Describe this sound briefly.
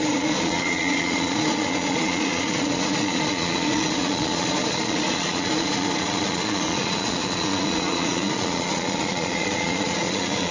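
PE prestressed corrugated pipe extrusion line running: a steady mechanical hum of several held tones over an even machine noise.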